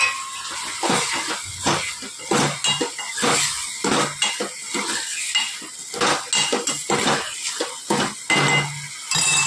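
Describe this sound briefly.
Steel spoon stirring gathiya into tomato gravy in a small metal pot, scraping and clinking against the pot's sides in quick irregular knocks.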